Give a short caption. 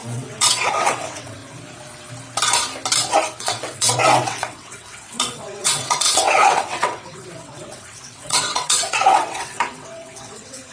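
Metal spatula stirring vegetable pieces in a metal pressure cooker pot, scraping and clanking against its sides and bottom in irregular bursts.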